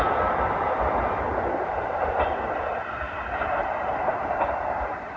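Diesel train running at a distance, its sound a steady rumble that slowly fades.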